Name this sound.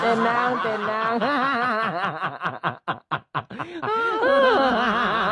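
laughter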